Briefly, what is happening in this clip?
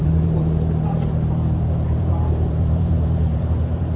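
A steady low mechanical drone, the sound of a motor running, holds throughout at one deep pitch, with a few faint clicks over it.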